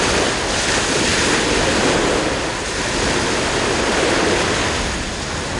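Sea surf washing onto a sandy beach, a steady wash that swells and eases every couple of seconds, with wind buffeting the microphone.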